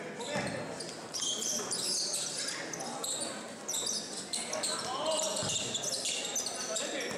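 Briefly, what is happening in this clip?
Basketball bouncing on a wooden gym floor during live play, with players' voices and shouts mixed in, heard in a large indoor hall.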